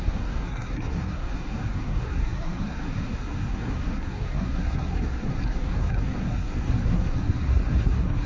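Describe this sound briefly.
Steady low rumble of a car's engine and tyres on the road, heard from inside the cabin through a dash cam microphone.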